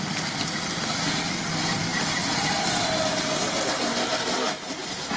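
Toyota 4Runner's engine running as the SUV crawls forward through deep mud, dipping briefly near the end.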